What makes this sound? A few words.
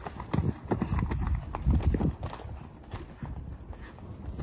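horse hooves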